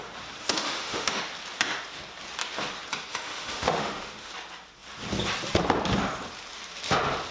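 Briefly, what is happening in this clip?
A large cardboard box and its foam packing being handled: cardboard scraping, flexing and rustling, with repeated irregular knocks.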